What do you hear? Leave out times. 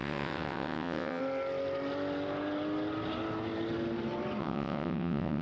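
Racing car engines at full throttle on track.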